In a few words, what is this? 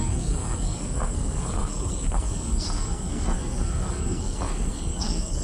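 footsteps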